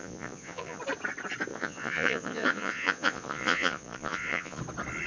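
Domestic geese and ducks calling: a dense, continuous run of short honks and gabbling quacks, many overlapping.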